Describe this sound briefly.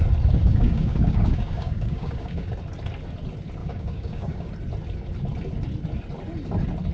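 Water lapping and trickling against a small boat's hull.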